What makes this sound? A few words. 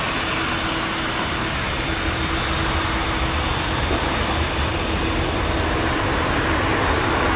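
jet airliner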